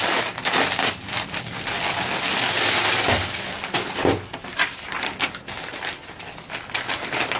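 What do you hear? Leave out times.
Glossy packaging crinkling and cloth rustling as a folded suit-material set is unwrapped and shaken out, with many sharp crackles.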